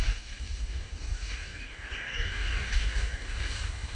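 Wind buffeting the camera's microphone in low, gusty rumbles, with a sharp knock just at the start and a hiss of sliding over snow swelling in the middle.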